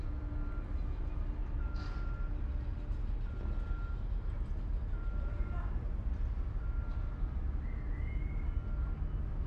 Puerto, Valparaíso, Chile - harbour ambience
It's difficult to access the sea in Valparaiso, because of the harbour and military araeas. harbour ambience
(Sony PCM D50, DPA4060)